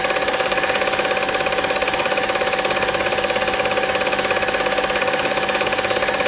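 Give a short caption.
A cine film projector running: a steady mechanical whirr and clatter with a constant hum that does not change.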